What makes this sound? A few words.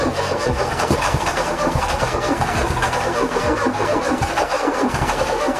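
car engine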